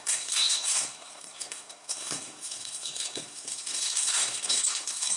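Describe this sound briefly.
Gold foil wrapper of a chocolate bunny crinkling and tearing as it is picked off by hand, in irregular crackly bursts.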